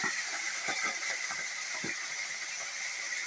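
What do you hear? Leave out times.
Whole fresh tilapia deep-frying in hot oil in a wok: a steady sizzle with constant small crackles and pops of spattering oil.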